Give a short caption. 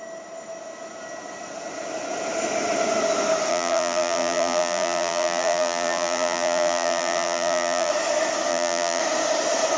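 A long freight train of container and tank wagons passing on the railway line, a steady rushing rolling noise with a steady whining tone.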